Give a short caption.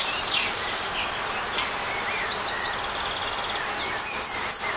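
Small birds chirping and trilling over faint outdoor background noise.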